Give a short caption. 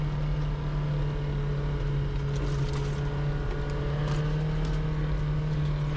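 Suzuki 4x4's engine running under load as it climbs, heard from inside the cab.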